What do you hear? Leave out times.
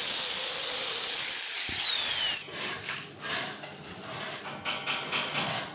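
Angle grinder starting up with a high whine and grinding down the weld beads on a welded steel hinge.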